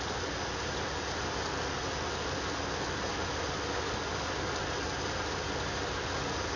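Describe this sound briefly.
Dodge Ram van engine idling steadily with the hood open.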